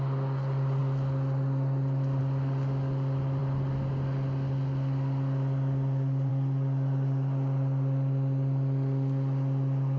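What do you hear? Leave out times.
Battery-powered stand-on lawn mower running while cutting grass: its electric motors make a steady hum with several even tones and no changes.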